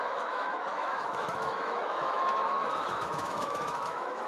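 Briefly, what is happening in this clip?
A large flock of brown laying hens clucking and calling all at once in a steady din, excited at feeding time as they crowd round the feed.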